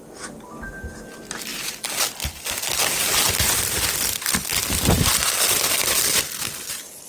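Plastic wrap crinkling as gloved hands handle it: a dense run of crackles that starts about one and a half seconds in and stops about a second before the end.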